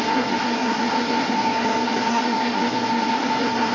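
A steady electrical hum with a high, even whine over it, holding level throughout.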